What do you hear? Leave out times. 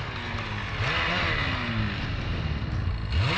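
Ski-Doo Summit snowmobile's turbocharged two-stroke Rotax 850 E-TEC Turbo R engine, revved hard and let off again and again as the sled runs through snow. It is heard first from beside the track.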